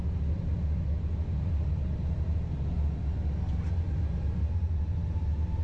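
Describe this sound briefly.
Airbus A320 jet engines heard from inside the cockpit: a steady low rumble.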